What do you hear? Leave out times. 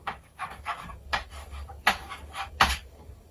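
Chalk tapping and scratching on a chalkboard while numbers are written.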